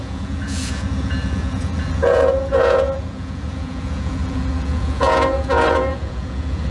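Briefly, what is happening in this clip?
Union Pacific diesel freight locomotives passing with a steady low engine rumble.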